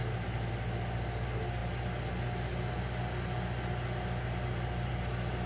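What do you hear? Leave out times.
Vintage tractor engine running steadily under way, heard from the driver's seat, a loud, even low-pitched drone.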